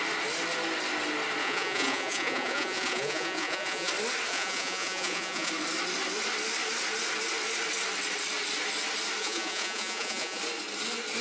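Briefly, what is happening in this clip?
Polaris 600 XLT snowmobile's three-cylinder two-stroke engine running, its revs rising and falling unevenly.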